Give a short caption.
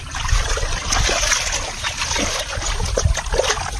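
Shallow muddy water splashing and sloshing as hands grope through it, in irregular splashes throughout.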